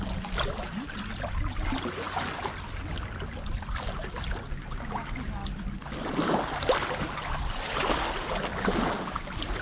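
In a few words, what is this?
sea waves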